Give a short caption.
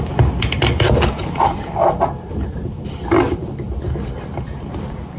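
Close handling of a soapy rubber carburettor diaphragm as the edge of a plastic card presses its bead into the piston's groove: a few sharp clicks and short rubbery squeaks.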